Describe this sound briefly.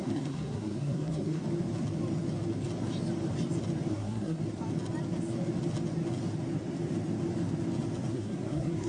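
Steady cabin noise inside a Boeing 777 airliner on its descent to land: the drone of the engines and rushing airflow, with a steady low hum running through it.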